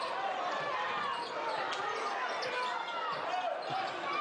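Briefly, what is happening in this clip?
A basketball being dribbled on a hardwood court, with sneakers squeaking as players cut, over the steady murmur of an arena crowd.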